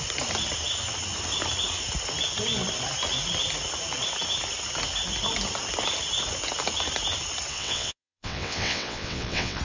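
Tropical forest insect chorus: a steady high buzz with a short chirp repeating about twice a second, over a faint background hiss. It drops out abruptly about seven and a half seconds in and returns without the chirping.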